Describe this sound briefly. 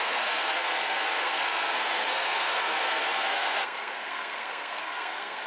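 A steady, even rushing noise with no speech.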